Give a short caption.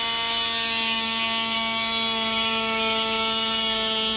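Corded handheld power tool cutting through drywall: a steady high motor whine with gritty cutting noise.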